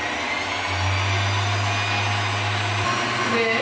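Stand mixer's motor running steadily as its wire whisk beats whole eggs for a sponge cake: a continuous motor hum and whine, with the low hum strongest through the middle.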